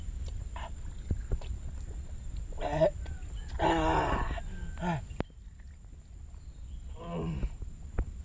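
A man's throaty vocal sounds while drinking from a clay jug: short grunts, then a loud drawn-out exclamation about four seconds in, and more short grunts near the end, over a low rumble of wind.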